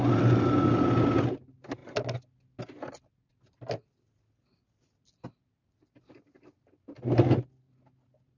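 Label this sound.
sewing machine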